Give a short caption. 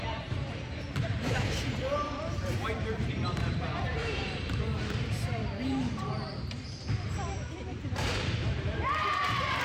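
Basketball bounced a few times on a hardwood gym floor at the free-throw line, under scattered voices echoing in the gym.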